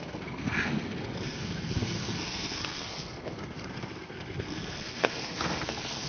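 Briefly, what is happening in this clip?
Wind buffeting the microphone over sea wash around a small open fishing boat, with a few sharp clicks and knocks.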